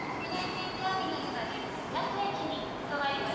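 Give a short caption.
Keikyu commuter train rolling slowly into the platform and coming to a stop, with rail and brake noise under the sound of voices.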